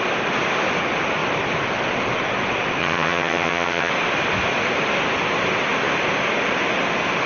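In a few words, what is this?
background noise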